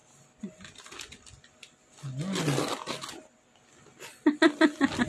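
Gift wrap and white paper packaging rustling and crinkling as a present is unwrapped. A drawn-out voiced exclamation comes about halfway through, and a quick run of excited vocal bursts near the end.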